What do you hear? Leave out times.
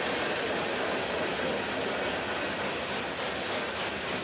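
Freight cars of a long Norfolk Southern manifest train rolling past close by: a steady rumble of steel wheels on rail, with rapid clicking as the wheels cross rail joints.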